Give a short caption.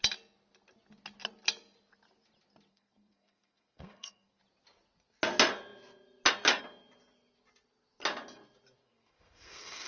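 Several sharp metallic clanks as the cast-aluminium lid and screw clamp of an Afghan kazan pressure cooker are handled.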